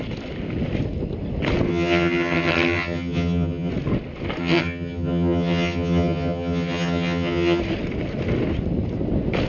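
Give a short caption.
Wind noise on a chest-mounted GoPro's microphone over the tyre roar and chassis rattle of a downhill mountain bike running fast over a dirt trail.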